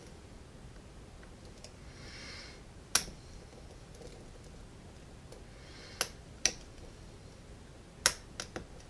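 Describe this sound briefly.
A lock pick working the pin tumblers of a solid brass American padlock, whose driver pins are serrated. About a dozen sharp clicks come at irregular intervals.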